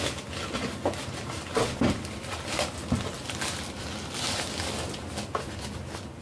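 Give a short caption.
Soft protective packing bag rustling and crinkling as it is worked off a wireless router by hand, with scattered light knocks of the router against the bag and table.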